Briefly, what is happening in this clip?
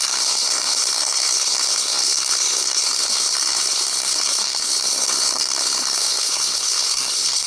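AC TIG welding arc on aluminum from a Longevity Tigweld 200SX, a steady buzzing hiss held without a break while a weld bead is laid with filler rod.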